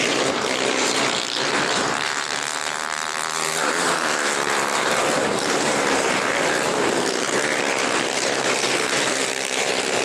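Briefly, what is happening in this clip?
Several 250 cc racing kart engines running hard, their pitch rising and falling again and again as the karts accelerate, lift off and pass by, with engines at times overlapping.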